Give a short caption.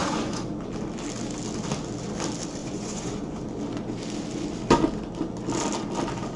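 Plastic wrapping crinkling and rustling as a plastic-wrapped rolled canvas is handled.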